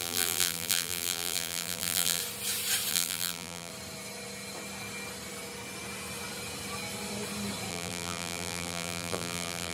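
Irregular rubbing and scraping on the chrome rod of an excavator hydraulic cylinder, stopping suddenly about three and a half seconds in. After that there is a steady low hum.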